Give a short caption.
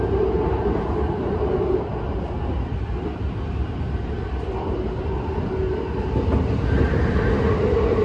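Keikyu 1000 series electric train with a Mitsubishi full-SiC VVVF traction system running at speed, heard from inside the car: a steady rumble of wheels and running gear.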